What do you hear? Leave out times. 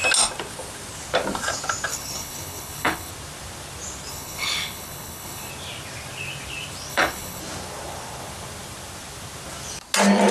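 A few light clicks and taps as a spark plug is handled.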